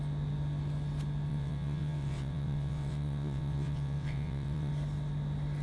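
A steady low hum at one pitch, with a few faint scratches of oil pastel on paper.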